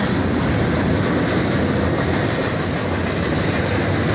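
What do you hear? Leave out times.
Loaded freight cars of a fast freight train rolling past close by: a loud, steady rumble and clatter of steel wheels on the rails.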